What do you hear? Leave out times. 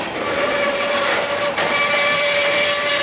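Freight train of hopper wagons rolling past.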